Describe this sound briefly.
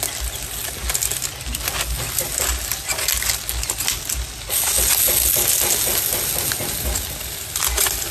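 Whole fish grilling on a wire rack over a charcoal stove, with a light, irregular crackle and patter.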